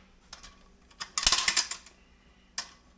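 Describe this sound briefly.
Aluminium CanCooker steam pot's lid clamps being unlatched and its lid handled: about a dozen sharp metal clicks and clanks, some in quick pairs.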